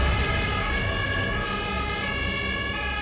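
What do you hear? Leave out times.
Fire engines' two-tone sirens sounding, several overlapping, each switching back and forth between two pitches, over a low engine rumble.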